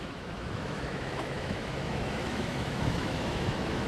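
Wind rushing over the microphone, mixed with steady road-traffic noise, a continuous rumbling hiss.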